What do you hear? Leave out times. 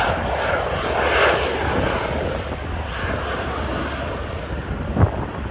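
Twin Pratt & Whitney PW615F turbofans of a Cessna Citation Mustang at takeoff power as the jet rolls, lifts off and climbs away.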